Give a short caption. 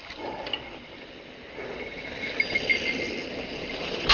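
Mountain bike descending a rough dirt trail.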